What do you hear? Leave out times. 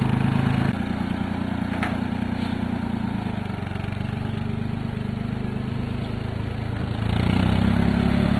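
Ford 3000 tractor's three-cylinder gasoline engine running steadily.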